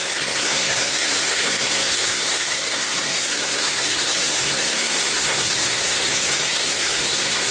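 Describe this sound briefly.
Heavy rain and hail pouring down in a severe storm, a steady dense hiss that does not let up.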